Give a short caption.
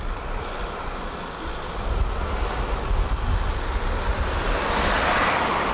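Road traffic on a multi-lane city street: cars and a van driving past.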